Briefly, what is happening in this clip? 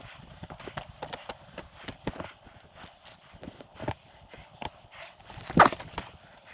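Irregular hard clicks and knocks of a climber moving over rock on a via ferrata.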